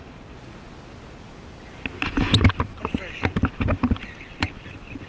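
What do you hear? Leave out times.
Shallow river water splashing and sloshing around hands and gear.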